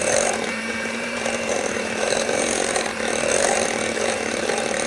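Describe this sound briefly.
Handheld electric mixer running steadily with a constant motor hum, its beaters whisking butter, sugar and egg in a glass bowl as they are creamed into a smooth batter.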